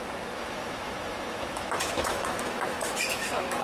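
Table tennis rally: a celluloid-type ball clicking quickly back and forth off the rackets and bouncing on the table. The clicks start about halfway through after a quiet pause and stop just before the end.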